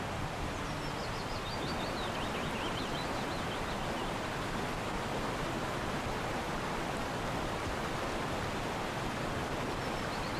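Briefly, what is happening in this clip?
A fast stream rushing over rocks, a steady hiss of white water.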